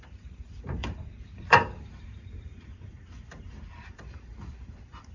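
Tools being handled at work on a truck: scattered light clicks and knocks, with one sharper knock a little under two seconds in.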